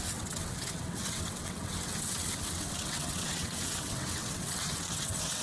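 Puppies scampering through leafy ground cover, the leaves rustling and crackling in quick irregular bursts over a steady low rumble.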